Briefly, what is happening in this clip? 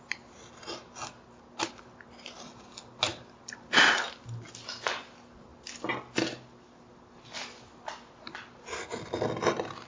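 Hand carving gouge cutting into walnut wood.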